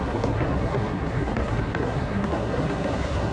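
Steady low rumble of city street ambience, with faint taps scattered irregularly through it.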